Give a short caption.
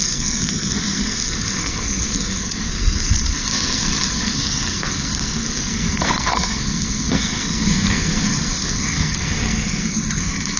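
Softshell crabs sizzling on a charcoal grill, crab juice and butter baste dripping and hissing on the hot coals, with scattered sharp crackles.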